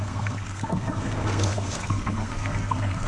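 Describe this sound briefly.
River current rippling and splashing close against a kayak, with a steady low hum underneath.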